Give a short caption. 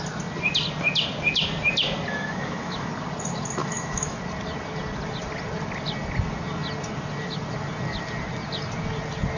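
Nightingale singing in separate phrases with pauses between: bursts of rapid trills, buzzy rattles and a long drawn-out whistle.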